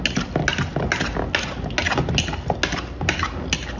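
A metal utensil stirring chunks of raw tuna in lime juice in a plastic mixing bowl. It clicks and scrapes against the bowl's side about two to three times a second.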